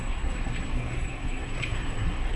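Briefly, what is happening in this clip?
Steady low vehicle rumble of idling engine and traffic heard from inside a car's cabin with the window open.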